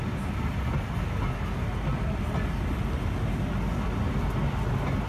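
Passenger coaches of a steam-hauled train rolling past close by: a steady low rumble with a few light wheel clicks.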